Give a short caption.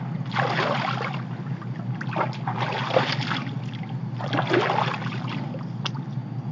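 Water splashing and sloshing in irregular bursts as a person wades through a shallow muddy pool and grabs at fish with bare hands.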